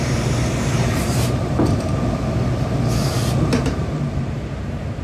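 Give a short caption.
Steam pressing with a hose-fed industrial steam iron: a steady low machine hum from the pressing equipment, with several short hisses of steam.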